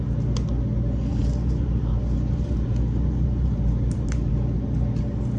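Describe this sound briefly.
Fresh parsley leaves being stripped off their stalks by hand: small, faint snaps and rustles at irregular moments over a steady low hum.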